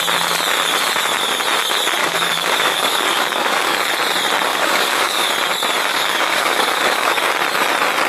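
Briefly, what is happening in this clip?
Strings of red paper firecrackers going off in a dense, continuous crackle of rapid bangs.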